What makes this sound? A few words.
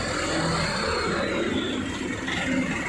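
truck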